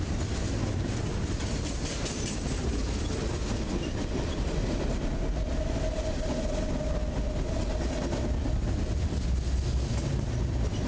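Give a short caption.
Freight cars of a long mixed freight train rolling past close by: a steady low rumble of steel wheels on the rails, with clickety-clack as the wheels cross the rail joints.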